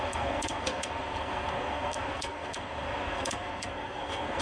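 3D-printed plastic parts clicking as they are popped by hand off a cold, hairspray-coated aluminium build plate. About a dozen small sharp clicks come at irregular intervals over a steady faint hum. The parts come free with no force or spatula.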